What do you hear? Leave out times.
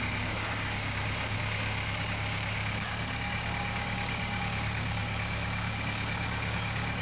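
Case 1840 skid steer's four-cylinder diesel engine idling steadily.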